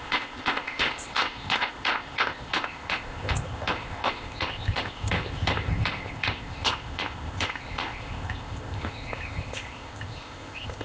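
A small child striking wood scraps with a hammer: steady knocks at about three a second, which die away to a few scattered light taps about seven and a half seconds in.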